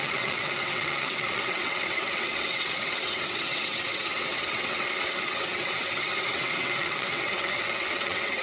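Wood lathe running while a hand-held turning chisel cuts along a spinning wooden leg: a steady rasping hiss of the cut over the machine's low hum.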